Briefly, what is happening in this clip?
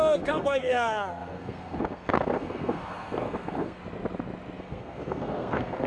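Wind buffeting the microphone of a bicycle coasting fast downhill, with irregular gusts and knocks throughout.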